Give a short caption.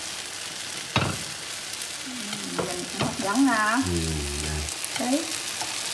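Tomato and egg sauce sizzling steadily in a frying pan.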